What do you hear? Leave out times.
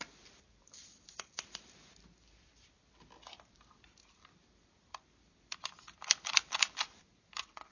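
Fingers pressing and poking into glossy slime topped with foam beads, giving sharp wet clicks and crackles in clusters.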